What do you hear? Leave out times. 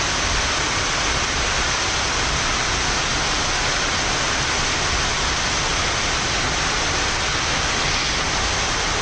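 Steady noise on a Boeing 787 flight deck as the airliner rolls out and taxis after landing.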